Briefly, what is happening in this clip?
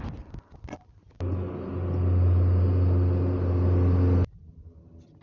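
A few sharp taps of masonry tools on a concrete block.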